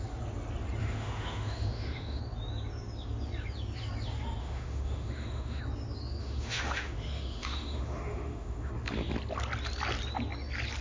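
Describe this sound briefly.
Outdoor pond-side ambience with birds chirping throughout.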